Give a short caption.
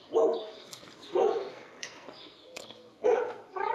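A calico cat meowing over and over.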